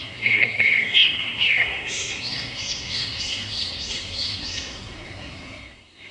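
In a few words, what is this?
songbird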